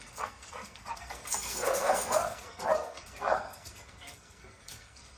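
Dogs barking: a cluster of short barks about one and a half seconds in, then two more half a second apart.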